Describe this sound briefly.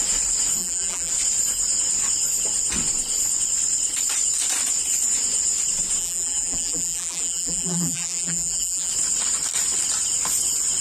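Steady high-pitched chorus of night insects, with a few scattered clicks and rustles as charred banana-leaf wrappings are pulled off grilled fish.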